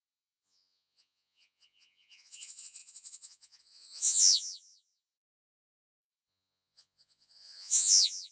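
Blue-black grassquit (tiziu) singing, high-pitched. A run of rapid ticking notes builds into a loud, sharp falling phrase about four seconds in. A few more ticks follow, then a second phrase near the end.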